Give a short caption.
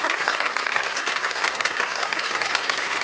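Audience applauding: many hands clapping in a dense, steady wash of claps.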